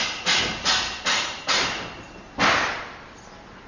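Close footsteps of someone walking on an asphalt street, sharp scuffing steps about two a second. The loudest step comes about two and a half seconds in, and the steps stop after it.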